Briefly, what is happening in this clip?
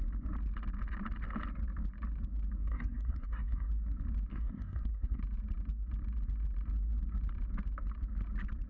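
Mountain bike ride recorded on a bike-mounted action camera: a steady heavy low rumble of ride vibration and wind on the microphone, with the tyres rolling over a dirt trail.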